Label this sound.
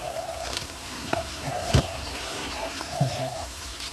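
lion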